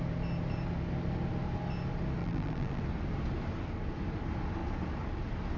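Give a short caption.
1977 Chevy C10 pickup's engine under a kickdown at highway speed, heard inside the cab.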